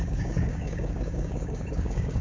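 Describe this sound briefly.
1958 Chevrolet Delray's engine idling, heard from inside the cabin: a steady low rumble.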